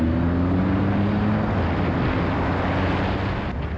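Triumph motorcycle engine accelerating: the revs rise for about two seconds, drop at an upshift, then pull on steadily, with heavy wind noise on the microphone.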